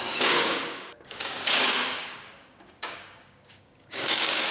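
Cordless power tool run in several short bursts, driving in the bolts that hold a pickup's front fender in alignment.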